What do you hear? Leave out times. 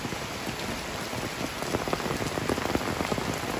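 Heavy rain pouring steadily on a concrete lane, roofs and foliage.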